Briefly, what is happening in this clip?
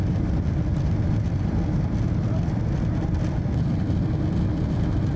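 Steady deep rumble of a jet airliner's engines and rushing air, heard inside the passenger cabin during the climb after takeoff, with a faint high whine held steady above it.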